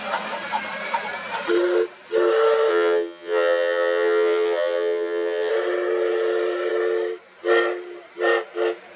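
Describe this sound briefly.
Steam whistle of the DT668 steam locomotive, a two-note chord sounded in a long run of short toots.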